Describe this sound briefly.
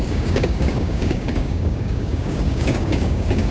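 Freight train wagons rolling past on the track: a steady low rumble, with repeated clicks and clacks of the wheels passing over rail joints.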